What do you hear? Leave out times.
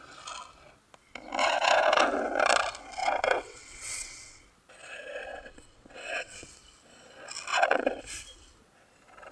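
Felt-tip marker drawing on paper: scratchy strokes of the tip across the sheet in irregular bursts, with short pauses between lines.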